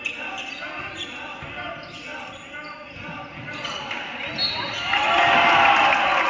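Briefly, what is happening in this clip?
Basketball game sounds on a hardwood gym floor: a basketball bouncing, shoes squeaking in short rising and falling chirps, and voices calling out.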